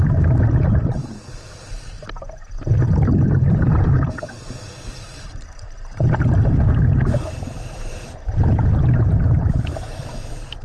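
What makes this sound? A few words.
scuba regulator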